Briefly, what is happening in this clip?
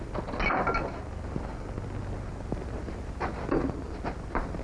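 A few scattered knocks and clunks of things being handled on a wooden table.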